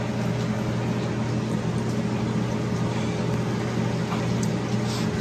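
A steady low machine hum holds at an even level throughout, with a few faint soft clicks near the end.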